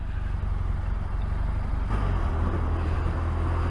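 Touring motorcycle engine running steadily underway, with wind and tyre noise on a wet road; about two seconds in the tone of the drone shifts and the hiss grows.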